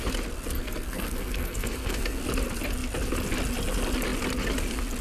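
Mountain bike rolling down a dry dirt trail: a steady rush of tyre noise and wind on the camera microphone, with rapid small clicks and rattles from the bike.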